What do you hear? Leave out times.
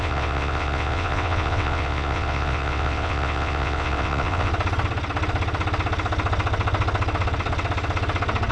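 Tractor engine running steadily at an even speed, with a dense low rhythmic pulse throughout.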